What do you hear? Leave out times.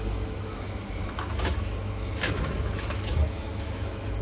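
A steady low background hum, with a few light clicks and taps as a wire is handled and pressed into place inside an arcade machine's cabinet.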